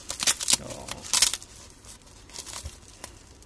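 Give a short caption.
Black plastic shipping bag being slit with a utility knife and torn open by hand.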